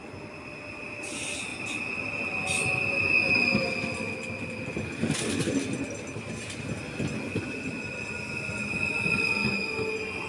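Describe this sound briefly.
NS Stadler FLIRT electric sprinter train braking into a station with a steady high-pitched wheel squeal and a falling electric whine as it slows. After it stops, a quieter steady hum with scattered clicks.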